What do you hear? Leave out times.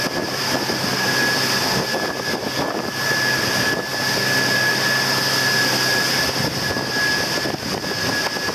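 Motorboat engine running steadily at speed, with a steady high whine over the rush of the churning wake.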